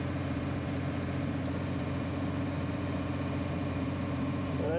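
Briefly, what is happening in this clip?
Crawler dozer's diesel engine running steadily under load from inside the cab as it pulls a tile plow laying drainage pipe.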